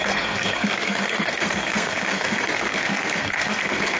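Crowd applauding: dense, continuous clapping from many hands.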